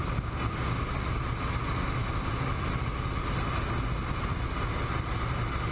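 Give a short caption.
WACO YMF-5 biplane's radial engine and propeller running steadily at cruise power in flight, with wind rushing past the open cockpit.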